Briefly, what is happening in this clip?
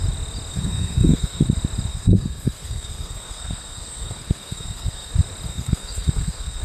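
A garden fork digging in soil among potato vines.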